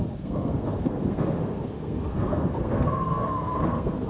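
Heavy wind buffeting a camcorder's built-in microphone: a loud, continuous low rumble and blustering noise.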